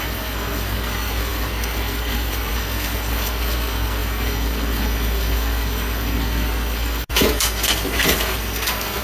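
Steady rushing background noise with a low hum. About seven seconds in it breaks off suddenly and a quick cluster of five or six sharp knocks and clatters follows.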